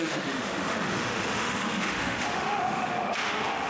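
Ice hockey play in an indoor rink: skates and sticks working along the boards, with a sharp knock against the boards a little over three seconds in. Voices call out over it, one held shout just before the knock.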